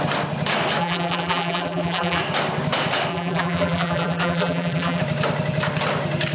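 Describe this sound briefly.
Vintage stationary engine with a single vertical cylinder and twin flywheels running steadily, while steel oil drums are struck repeatedly with sticks.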